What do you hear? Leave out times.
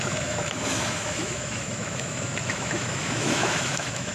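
Steady hum of a boat's engine with water washing and splashing around a swimming pygmy elephant.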